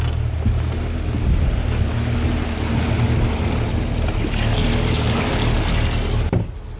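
Pontoon boat's outboard motor running steadily, with water churning in its wake and wind on the microphone. A sharp knock comes near the end, and the sound then drops away.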